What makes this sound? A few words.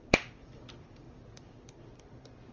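paint pot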